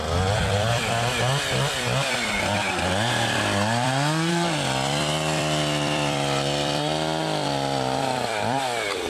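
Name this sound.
chainsaw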